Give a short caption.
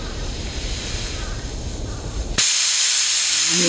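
A low rumble.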